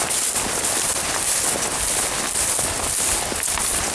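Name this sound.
footsteps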